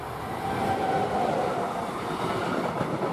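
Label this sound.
freight train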